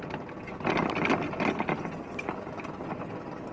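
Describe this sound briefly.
Gasser drag car's engine running at low revs as the car drives slowly, heard from inside the car, with a dense rapid ticking clatter.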